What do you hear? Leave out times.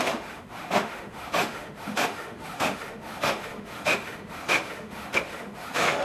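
HP OfficeJet Pro 9135e inkjet printer printing a two-sided page. Its paper feed runs steadily.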